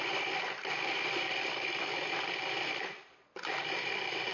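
Food processor motor running, its blade grinding digestive biscuits into fine crumbs. The sound cuts out briefly about three-quarters of the way through, then the processor is running again.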